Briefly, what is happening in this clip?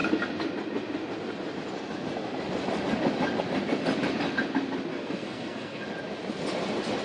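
Freight cars rolling past at close range: a steady rumble of steel wheels on rail with a rapid clickety-clack.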